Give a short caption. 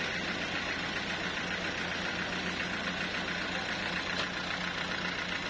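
Band sawmill machinery running steadily with a constant mechanical drone.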